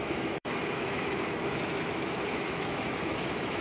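Steady in-cab running noise of a Scania truck on the move, engine hum under the hiss of tyres on a wet road, broken once by a split-second gap about half a second in.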